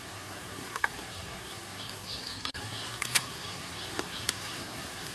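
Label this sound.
insect shell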